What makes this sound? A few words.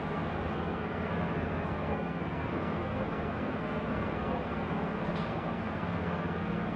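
tractor engine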